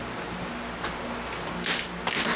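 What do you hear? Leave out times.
Drywall panels being pried and torn off mobile home wall studs: irregular scraping, cracking and clicking.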